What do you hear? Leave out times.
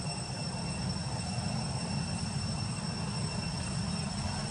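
Steady outdoor background rumble with a thin, steady high-pitched whine over it.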